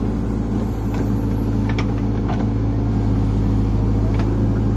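JCB backhoe loader's diesel engine running steadily while it digs, with a few short knocks from the digging work.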